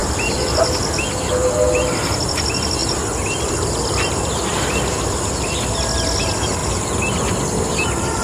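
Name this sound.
insects and birds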